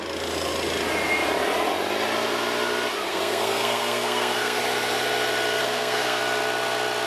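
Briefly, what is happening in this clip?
Makita PM7650H MM4 four-stroke backpack mist blower running at high throttle, a steady engine drone.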